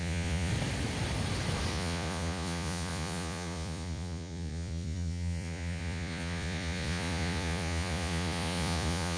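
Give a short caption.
Small sea waves breaking and washing up a sandy beach: a steady surf hiss that eases and swells again as each wave comes in. Wind rumbles on the microphone underneath.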